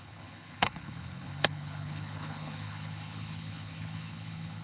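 Plastic door-sill trim panel clicking twice, less than a second apart, as it is worked under the rubber door seal. A steady low mechanical hum then sets in and runs on.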